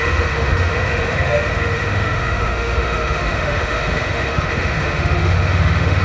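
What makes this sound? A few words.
model train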